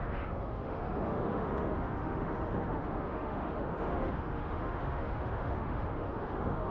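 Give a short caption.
Wind buffeting the microphone over the steady rush of breaking surf, an even, unbroken noise.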